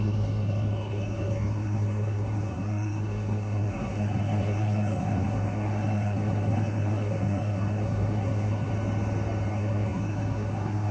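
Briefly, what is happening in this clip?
Helicopter running steadily.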